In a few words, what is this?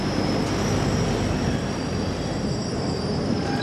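freight train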